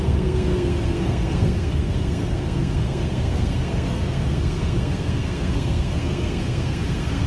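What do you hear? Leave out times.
Cabin sound of a 2010 New Flyer D35LFR diesel city bus under way: a steady low engine and road rumble.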